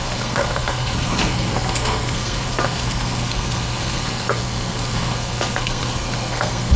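Water trickling and dripping steadily in a fish tank over a constant low hum, with scattered small clicks and a brief low thump near the end.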